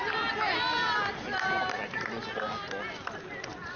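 Spectators talking and laughing close by outdoors, with four sharp clicks in the second half.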